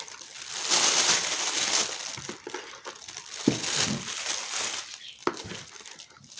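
Clear plastic roasting bag crinkling and rustling as peeled potatoes are packed into it, loudest about half a second in. Three light knocks follow in the second half.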